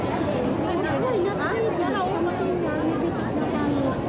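Crowd chatter: several people talking at once, with no single voice clear.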